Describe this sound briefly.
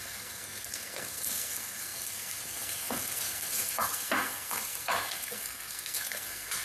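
Scrambled eggs sizzling steadily in a frying pan.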